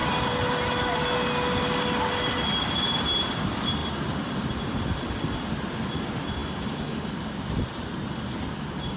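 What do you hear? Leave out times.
Ride-on miniature passenger train rolling past on its small-gauge track: a steady rumble and clatter of wheels that slowly fades as the train moves away.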